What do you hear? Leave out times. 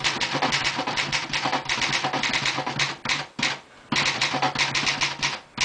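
1968 Commodore 2200 portable manual typewriter being typed on briskly: a rapid, uneven run of sharp key and typebar strikes on the paper.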